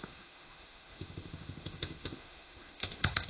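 Computer keyboard typing: a few scattered keystrokes near the start, then a quick run of sharp key clicks from about three seconds in.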